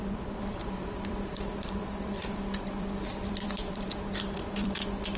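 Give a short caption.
Scattered light clicks and taps of trading cards and their opened packs being handled on a tabletop, at irregular times, over a steady low hum.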